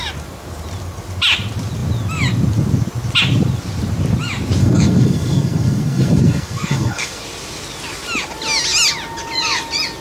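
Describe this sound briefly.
Many birds chirping and calling, short sharp notes throughout.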